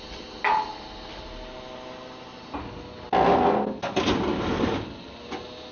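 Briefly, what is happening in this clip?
A few knocks and clattering handling sounds over a faint steady hum.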